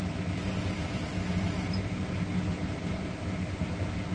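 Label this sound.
rumble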